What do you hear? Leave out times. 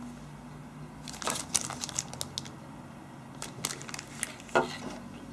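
Thin plastic bag crinkling as a packaged phone battery is handled, in short spells of crackle with quieter pauses between.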